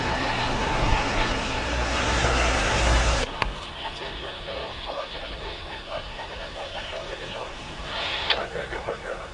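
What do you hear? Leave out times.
Airbus A321 jet engines at takeoff thrust during climb-out, loud, with whining fan tones gliding down in pitch as the aircraft passes and draws away.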